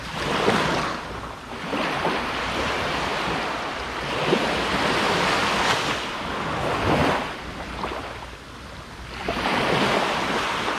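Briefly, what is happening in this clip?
Ocean waves breaking and washing up the beach in repeated surges.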